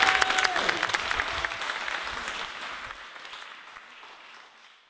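Audience applause, a dense patter of many hands clapping, fading out steadily to silence near the end.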